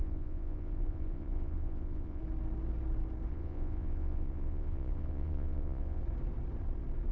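Scania K420EB coach's rear-mounted diesel engine and road noise heard from inside the passenger cabin while driving: a heavy low rumble with a steady engine drone.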